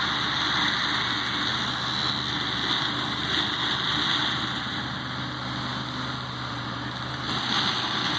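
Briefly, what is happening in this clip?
A vehicle engine running steadily as a low hum, with an even hiss over it.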